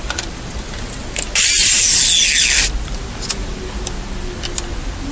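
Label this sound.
mitre saw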